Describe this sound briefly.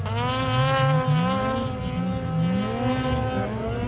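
Snowmobile engines revving hard under load on a deep-snow hill climb, pitch repeatedly rising and dropping back as the throttle is worked. More than one sled is running at once.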